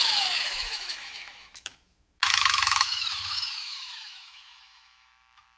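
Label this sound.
metal parts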